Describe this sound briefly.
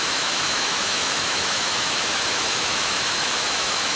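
ABLE pressure-fed, ablatively cooled liquid rocket engine, burning liquid oxygen and Jet A-1, firing on a test stand: a steady, loud rushing roar.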